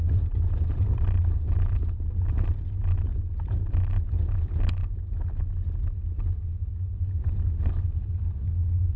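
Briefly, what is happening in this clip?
Off-road vehicle driving along a rough dirt track: a steady, loud low rumble of engine and tyres, with scattered knocks and rattles as it goes over bumps.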